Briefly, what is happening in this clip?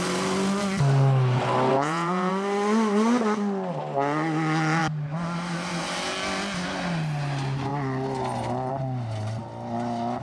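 Peugeot 206 rally car engine revving hard on a stage, its pitch climbing and falling again and again.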